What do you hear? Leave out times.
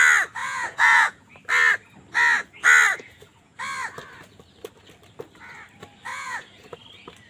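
A flock of house crows cawing over food.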